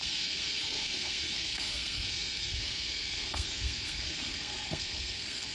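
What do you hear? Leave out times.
A steady insect drone, with about six sharp snaps scattered through it as sunflower heads are harvested from their stalks.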